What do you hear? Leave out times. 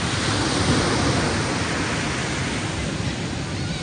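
Small ocean waves breaking and washing up a sandy beach.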